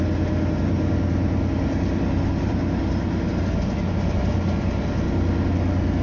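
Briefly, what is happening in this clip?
Volvo DH12D 12.1-litre six-cylinder diesel engine of a Volvo B12BLE bus running steadily, a deep even drone heard inside the passenger cabin near the rear.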